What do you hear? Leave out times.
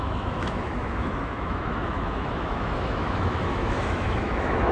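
Road traffic beside a pavement.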